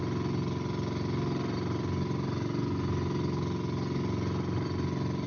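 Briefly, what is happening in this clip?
Engine of a wooden outrigger boat running steadily under way, a continuous unchanging drone.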